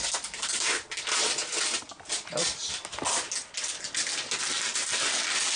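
Clear plastic film crinkling and rustling in irregular bursts as it is peeled off and handled on a new Samsung Gear VR headset.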